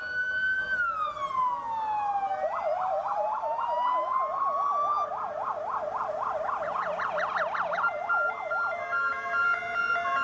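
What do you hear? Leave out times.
Emergency-vehicle sirens from a passing column of fire engines and an ambulance, overlapping and changing pattern.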